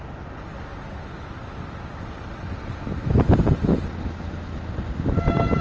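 MK45 narrow-gauge diesel locomotive pulling a train away: a steady low engine rumble, louder rough surges about three seconds in as the engine takes up power, then a held horn blast starting near the end.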